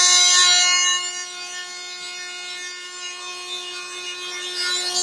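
Bosch GMF 1600 CE router running at speed in a router table, with the dust extraction on, giving a steady high whine as its mitre lock cutter cuts a board fed past it. The sound drops quieter about half a second in and comes back louder near the end with a rougher cutting noise added to the whine.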